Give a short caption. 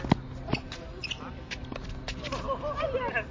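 Tennis balls bouncing on an outdoor hard court and being struck with rackets, heard as a scattering of sharp knocks and pops, with sneaker footsteps.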